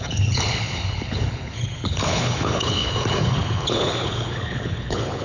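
Badminton rally: racket strings striking the shuttlecock several times a second or so apart, with sneakers squeaking and footsteps thudding on the wooden court floor.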